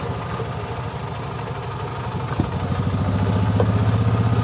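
Golf cart engine running with a steady, rapid pulse as the cart drives along. There is a click about two and a half seconds in, after which the engine grows louder.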